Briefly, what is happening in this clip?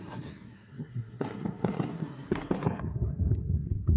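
Fireworks going off.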